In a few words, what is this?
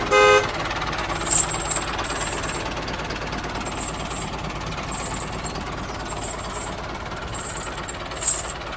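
mini vehicle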